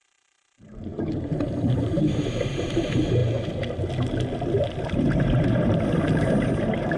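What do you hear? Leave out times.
Underwater water noise picked up by a diving camera: a dull, rumbling rush with scattered faint clicks.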